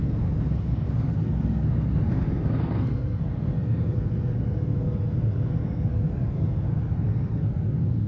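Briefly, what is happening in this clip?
Airliner cabin noise: a loud, steady low drone from the jet engines and airflow, with a steady hum at one pitch running through it.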